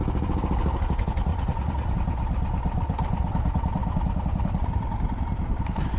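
Royal Enfield motorcycle engines idling close by, a steady rapid beat of exhaust pulses.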